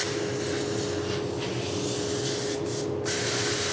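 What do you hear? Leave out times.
BestArc BTC500XP blowback-start plasma cutter cutting steel plate.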